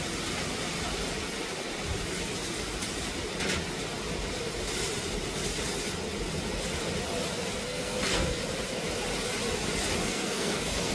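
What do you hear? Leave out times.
Strong gusty storm wind buffeting the microphone in a steady rumbling rush, with a few short sharp knocks.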